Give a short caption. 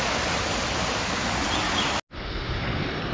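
Steady rush of a creek running high.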